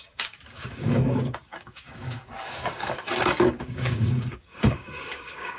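Small plastic craft tools and packaging handled on a tabletop: a few scattered light clicks and rustles.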